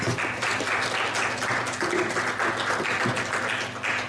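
Audience applauding: a dense patter of many hands clapping that thins toward the end and cuts off suddenly.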